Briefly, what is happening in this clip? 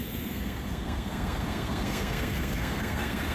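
Freight cars loaded with trash containers rolling past: a steady rumble and clatter of steel wheels on the rails.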